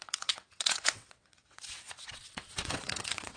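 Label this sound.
cellophane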